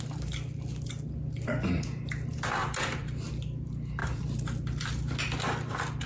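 Crispy fried chicken wing crackling and snapping as it is pulled apart by hand, a run of irregular sharp cracks, the loudest about two and a half seconds in, over a low steady hum.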